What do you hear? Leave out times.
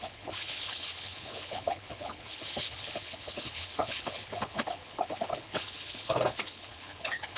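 Onions and egg stir-frying in a nonstick wok: a sizzle.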